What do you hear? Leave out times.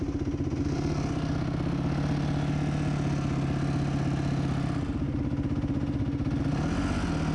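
Yamaha WR250F four-stroke dirt bike engines running at idle with a fast, steady pulse.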